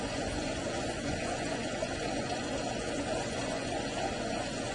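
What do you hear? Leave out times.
Steady low hum with a rush of water from an aquarium pump running, unchanged throughout.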